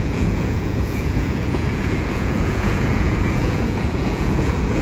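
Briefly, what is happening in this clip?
A slow-moving freight train of gondola cars rolling past on the rails.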